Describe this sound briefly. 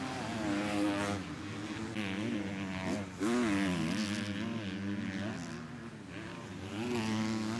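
250cc motocross bikes racing on a dirt track, engines revving up hard and dropping off again and again as riders accelerate out of corners and over jumps.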